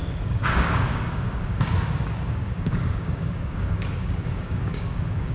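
Badminton rally: rackets striking a shuttlecock about once a second, five sharp hits, with a brief shoe squeak on the court floor at the start, over a steady low rumble.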